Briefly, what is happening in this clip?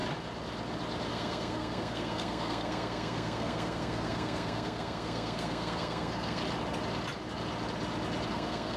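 Antique circular sawmill running without cutting: the spinning saw blade and its engine drive give a steady mechanical hum.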